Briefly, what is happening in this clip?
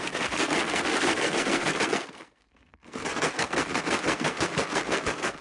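A plastic jug filled with rocks being shaken hard.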